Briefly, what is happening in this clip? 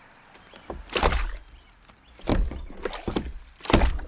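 Hard plastic knocks and clunks from a kayak pedal drive and its fittings being handled and set into the hull.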